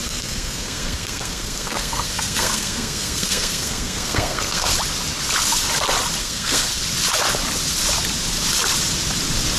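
Water splashing and sloshing in irregular bursts, about one every second, as a hooked fish thrashes at the surface during the fight.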